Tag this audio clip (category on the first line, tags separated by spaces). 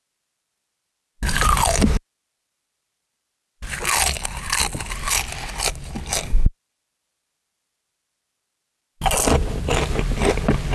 Sound effects > Objects / House appliances
bite chew crunch eat munch